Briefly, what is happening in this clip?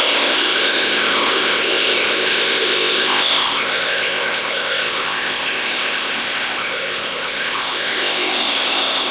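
Black Eagle hair dryer blowing steadily, loud, its rushing air swelling slightly and easing back a few times as it is moved over the hair.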